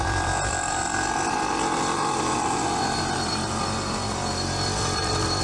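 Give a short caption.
CNC milling machine spindle running a face mill across a sand-cast aluminium engine casting, taking a light quarter-millimetre facing cut.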